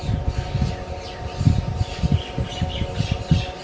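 Irregular low knocks and rubbing of hands handling an LED TV's panel cable as its connector is pushed into the board. Birds chirp faintly behind, over a faint steady hum.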